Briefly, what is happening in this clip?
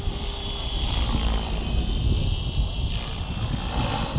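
Electric Align T-Rex 760X RC helicopter in flight.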